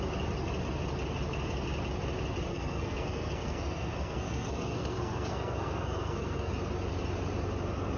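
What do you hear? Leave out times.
Diesel-electric locomotive idling at the head of a standing passenger train.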